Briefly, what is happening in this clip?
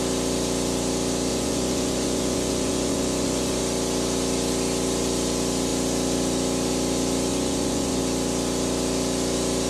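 Electric pesticide sprayer running steadily: its motor-driven pump hums without a break under a continuous hiss of spray from the wand.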